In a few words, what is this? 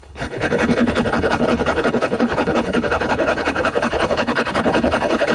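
rasp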